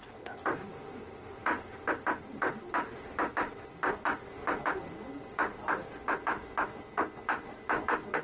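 Chalk striking a chalkboard in an irregular run of short, sharp taps, a few a second, as tick marks and small labels are chalked along a line.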